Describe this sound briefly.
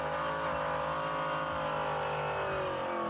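Supercharged Hemi V8 of a Dodge Challenger SRT Demon 170 running at held revs.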